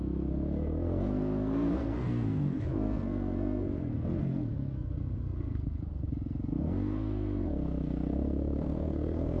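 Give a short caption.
Motocross bike engine heard from on the bike, revving hard and dropping back over and over as the throttle is worked through the track's corners, jumps and gear changes, with the rattle of the bike over rough ground.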